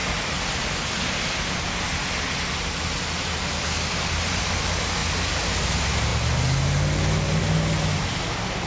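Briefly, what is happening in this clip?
Cars driving along a flooded road, their tyres splashing through standing water, over a steady rushing noise.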